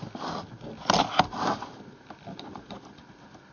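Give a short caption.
Large keycaps on a Cherry G83-6105 membrane keyboard, the Enter key among them, being pressed and wiggled by a finger: a run of light plastic clicks and rattles with a few louder knocks. The rattle comes from keys grown a little shaky after 11 years of wear.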